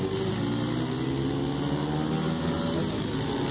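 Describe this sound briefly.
Several small dirt-bike engines revving as riders circle a dirt oval, their overlapping pitches repeatedly rising and falling as they accelerate and ease off through the corners.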